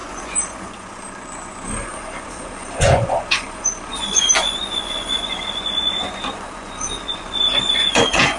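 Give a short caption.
Backhoe loader working a load of rubble over a steel dump-truck bed, its engine running low and steady.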